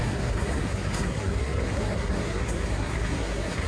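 Steady low rumble of motor-vehicle noise, with a few faint clicks.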